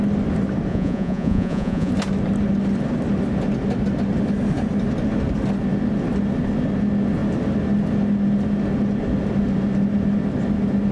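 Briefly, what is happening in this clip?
Cabin noise inside an Airbus A350-900 taxiing. The Rolls-Royce Trent XWB engines run at low taxi power, mixed with the cabin air system, as a steady low hum.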